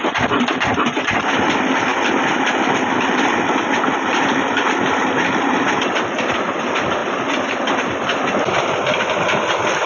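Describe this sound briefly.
Old 22 HP Ruston Hornsby diesel engine running steadily, driving a tube-well pump, with a rapid, regular knocking beat.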